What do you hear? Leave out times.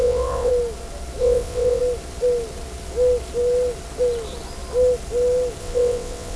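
A bird calling: a long, even run of short, low, pitched notes in quick groups of two and three, with a few faint high chirps from other birds.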